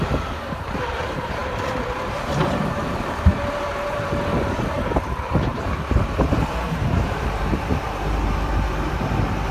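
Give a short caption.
Diesel engine of a Texoma 900T crawler rotary drill running as the auger bores into rocky ground.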